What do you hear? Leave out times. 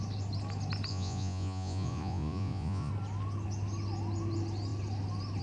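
Birds calling in a wetland.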